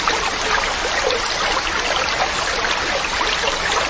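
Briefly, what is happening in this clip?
Steady running water like a small babbling stream: an even rushing hiss with many faint trickles and splashes, unchanging throughout.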